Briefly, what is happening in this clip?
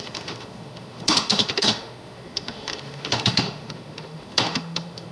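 Typing on a computer keyboard: irregular clusters of key clicks.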